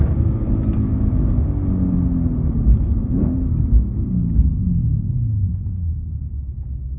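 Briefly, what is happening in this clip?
Lexus IS F's V8 with an X-Force cat-back exhaust, heard from inside the cabin: idling at the line.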